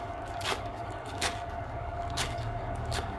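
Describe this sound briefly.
Kitchen knife chopping Malabar spinach leaves on a wooden cutting board.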